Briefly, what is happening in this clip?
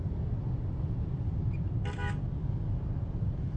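Road traffic running steadily.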